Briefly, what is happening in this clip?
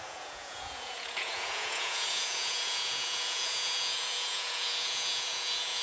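Handheld angle grinder running.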